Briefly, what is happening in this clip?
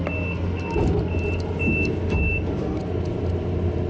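Vehicle engines running, with metallic clinking of hose fittings as air lines are connected to a trailer's tire-inflation hubcap.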